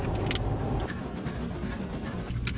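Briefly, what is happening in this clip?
Steady low road rumble of tyres and engine heard inside a moving car's cabin.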